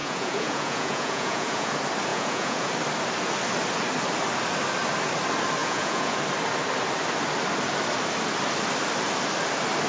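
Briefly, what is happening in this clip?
Steady rushing of water from an indoor sheet-wave surf simulator: a thin, fast sheet of water pumped up and over the padded wave ramp.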